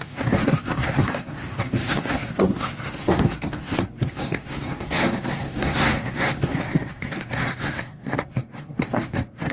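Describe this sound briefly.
Paper and card rustling and scraping as a spiral-bound workbook is handled and slid into a faux-leather folio, with irregular taps and knocks.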